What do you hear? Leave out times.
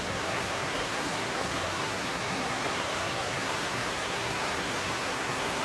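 Shallow mountain stream running over rocks and riffles: a steady, even rush of water.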